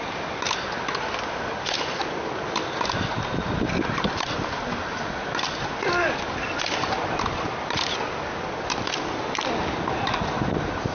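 Tennis balls struck with rackets during a groundstroke rally on a grass court: sharp pops about once a second, with murmured spectator chatter underneath.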